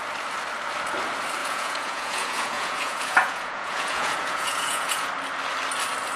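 Steel parts of a machine frame being handled: a single sharp metal clank about halfway through as the steel trough frame is seated on its tripod stand, with a few light clinks after, over a steady background hiss.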